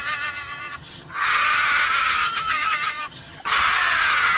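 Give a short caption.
A man screaming in long, high, wavering yells, about five in a row with short breaks between them.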